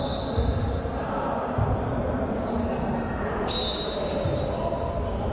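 Echoing sports-hall noise with balls bouncing on the wooden floor and voices in the background, and a thin high steady tone that starts sharply at the beginning and again about three and a half seconds in.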